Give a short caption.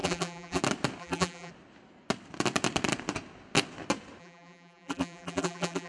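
Aerial firework shells bursting in volleys.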